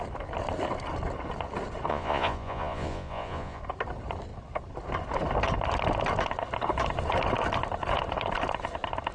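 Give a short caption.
Air rushing over the microphone of a camera mounted on a hang glider as it is launched and flown, with sharp knocks and rattles from the glider's frame.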